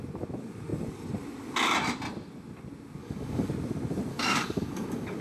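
Caterpillar forestry excavator's diesel engine running with a rough rumble, broken by two short hisses, one about one and a half seconds in and a shorter one about four and a half seconds in.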